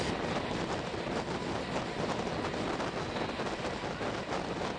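Passenger train running through a rail tunnel: a steady, dense rush of wheel, rail and air noise, with wind on the microphone.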